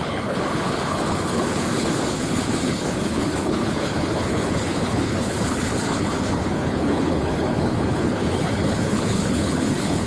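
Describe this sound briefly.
Boxcars of a CSX freight train rolling past, their steel wheels running steadily on the rails.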